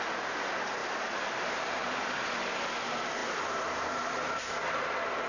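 Busy street traffic with a double-decker bus's engine growing louder as it passes close by, about three and a half seconds in. A short hiss sounds about four and a half seconds in.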